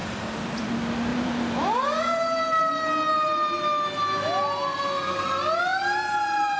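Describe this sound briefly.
Fire apparatus sirens wailing.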